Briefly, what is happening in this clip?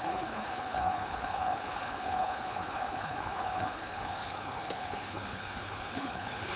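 Steady hiss and hum from an old videotape playing back through a television's speaker, with a constant thin tone running under it.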